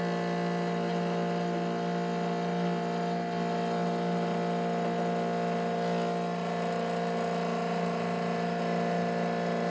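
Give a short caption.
Desktop five-axis CNC mill running, its spindle and axis stepper motors whining as an end mill chamfers the edge of a bore in an aluminium part while the rotary axes turn.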